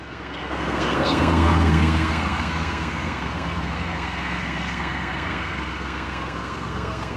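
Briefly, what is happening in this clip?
Van ambulance's engine running steadily with road noise, heard from inside the cab.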